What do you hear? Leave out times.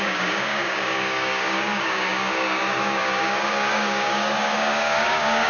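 Mini modified pulling tractor's engine at full throttle, dragging the sled, with a steady drone whose pitch wavers slightly.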